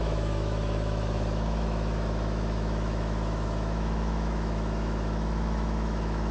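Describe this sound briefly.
Kubota L2501 compact tractor's three-cylinder diesel engine running steadily while the loader bucket works a pile of dirt.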